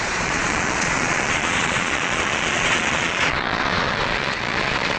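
Fast-flowing floodwater rushing: a loud, steady wash of water noise, with a brief dip about four and a half seconds in.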